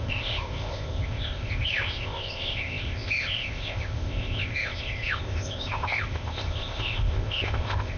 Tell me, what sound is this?
Stereo recording in a farm on iPhone SE with Zoom iQ5 and HandyRec. App.
ambience, farm, field-recording, nature